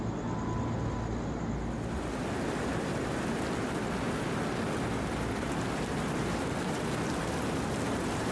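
A low, steady background rumble that gives way, about one and a half seconds in, to a dense hiss of heavy rain falling on wet pavement and parked vehicles, growing slightly louder.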